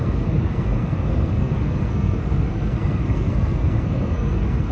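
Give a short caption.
Steady low rumble of engines and rushing air inside the cabin of an Airbus A320-200 descending on final approach, shortly before touchdown.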